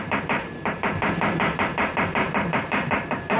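Knife rapidly slicing red onion on a plastic cutting board: quick, even strokes about six a second, with a brief break about half a second in.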